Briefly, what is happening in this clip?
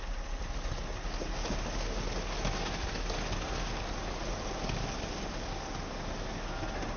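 Scania R520 timber truck's V8 diesel engine running as the truck reverses slowly with its empty log trailer, a steady low rumble.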